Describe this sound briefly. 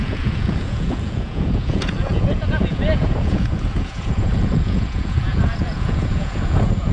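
Wind buffeting the microphone of a camera riding on a moving bicycle: a loud, low rumble that swells and dips unevenly throughout.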